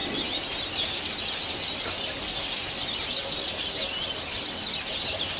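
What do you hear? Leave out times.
Small songbirds chirping and twittering in a dense, continuous high-pitched chorus.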